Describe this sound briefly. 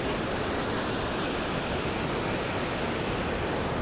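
Steady rushing roar of a river running through the canyon bottom, even and unchanging.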